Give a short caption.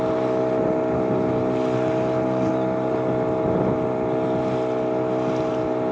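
Small fishing boat's engine running at a steady trolling speed, a constant drone of unchanging pitch, over the rush of water and wind past the hull.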